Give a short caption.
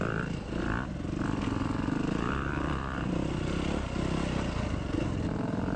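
Dirt bike engine running under throttle on a rough climb, revving up and down, with the occasional knock.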